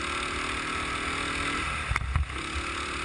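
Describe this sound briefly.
Go-kart engine running at full race pace, its pitch rising and falling with the throttle through the corners, with heavy wind buffeting the onboard microphone in irregular low thumps.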